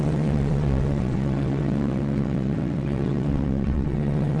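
A car engine running at a steady speed, a low even drone with little change in pitch.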